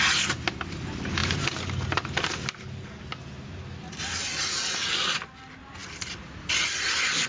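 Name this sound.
knife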